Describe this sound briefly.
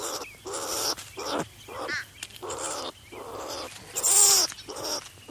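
Striped skunk calls.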